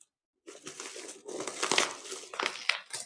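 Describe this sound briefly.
Plastic mailer and bubble wrap of a parcel crinkling and tearing as small hands pull it open.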